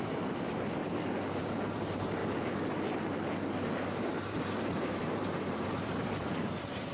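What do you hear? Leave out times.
Twin jet engines of a Boeing 777 Freighter running as it taxis, a steady jet noise with a low hum and high whine, mixed with wind on the microphone.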